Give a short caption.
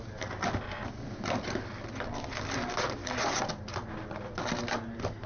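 Trading card box and packs being torn open and handled: irregular crinkles, rips and taps of cardboard and plastic wrap.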